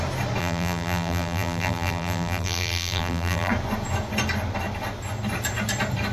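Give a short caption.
Light metallic clicking and scraping of a bolt and washer being turned by hand into a freshly tapped thread in a square steel tube.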